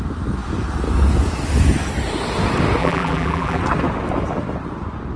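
A car drives past, its tyre and engine noise swelling and then fading. Low wind rumble on the microphone is loudest in the first two seconds.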